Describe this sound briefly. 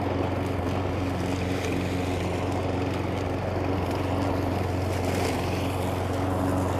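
Hyundai L5520S petrol lawn mower running at a steady, unchanging engine speed: an even hum.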